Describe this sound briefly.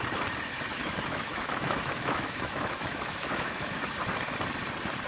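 Running noise of a moving EMU local train heard at its open doorway: a steady roar of steel wheels on rails and rushing wind, with an express train running on the next track close alongside. A faint steady whine sits above the roar throughout.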